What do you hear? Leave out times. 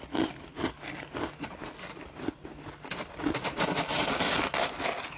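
A person crunching and chewing mouthfuls of crushed and shaved ice, close to the microphone.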